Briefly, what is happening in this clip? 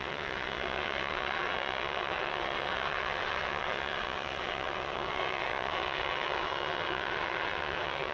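Airbus A330-300 airliner's twin jet engines running at taxi power as it taxis close by.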